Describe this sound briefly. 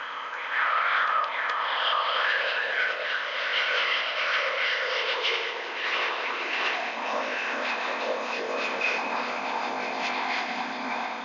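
Jet airliners climbing out after takeoff: loud engine noise with several tones slowly sliding in pitch as the aircraft passes overhead.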